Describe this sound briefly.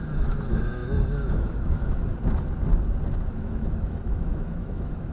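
Vehicle driving at low speed, heard from inside the cab.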